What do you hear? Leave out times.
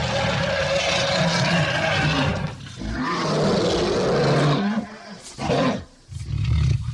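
Lion roaring: a run of long, loud roars one after another, separated by short breaks.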